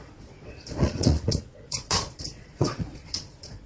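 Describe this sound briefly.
Two beagles play-wrestling on a couch: dog play noises mixed with scuffling and thumps on the cushions.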